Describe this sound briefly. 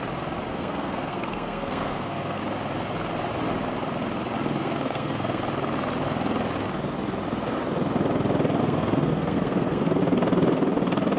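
V-22 Osprey tiltrotor in helicopter mode, its twin proprotors and turboshaft engines running loud and steady as it hovers low over and sits on a flight deck.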